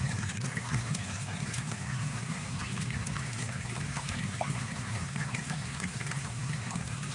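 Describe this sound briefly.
Small stream flowing steadily, a continuous babble of running water with a low, full undertone.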